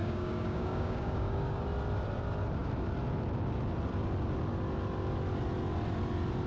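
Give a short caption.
Dirt-track race car's engine at racing speed, heard from inside the cockpit, its revs climbing along the straights and dropping back into the turns, over and over as it laps.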